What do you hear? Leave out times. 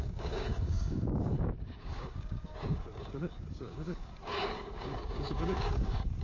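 HPI Venture scale RC rock crawler's electric motor and gears whining in short bursts as it is inched up a steep wet rock, over a constant low rumble.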